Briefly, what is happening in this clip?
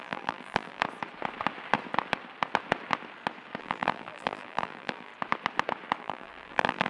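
Aerial fireworks bursting.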